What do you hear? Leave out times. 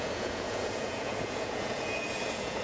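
A double-stacked intermodal container freight train rolls past at close range, with a steady rumble and clatter of steel wheels on rail.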